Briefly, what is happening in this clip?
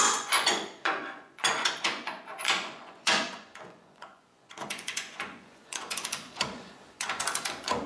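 Torque wrench and a backing wrench tightening the upper control arm cross-shaft bolts to 60 foot-pounds: a series of short metallic ratcheting clicks and clanks in quick bursts.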